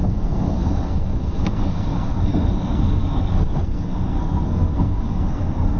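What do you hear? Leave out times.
Steady low road noise of a car driving along, heard from inside the cabin: tyre and engine sound.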